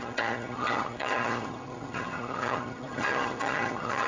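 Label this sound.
boom arm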